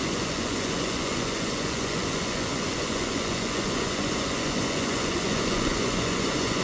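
Steady low hiss of a recording's microphone noise and room tone, with a couple of brief faint sounds about six seconds in.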